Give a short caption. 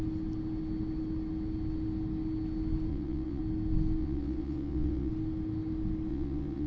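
Boeing 767-300ER jet engines at taxi power heard inside the cabin: a steady drone with a constant hum over a low rumble.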